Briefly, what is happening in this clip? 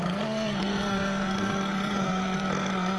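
O.S. nitro RC engine running during its break-in.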